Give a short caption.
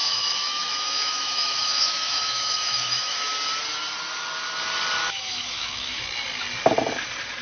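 Small handheld cordless power tool grinding old mortar out of the bottom course of brickwork. Its motor whine wavers in pitch as it is pressed in and eased off.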